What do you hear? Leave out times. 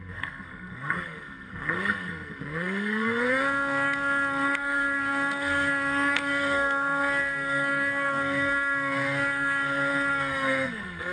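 Snowmobile engine revved in several short blips.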